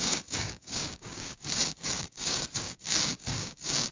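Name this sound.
fruit net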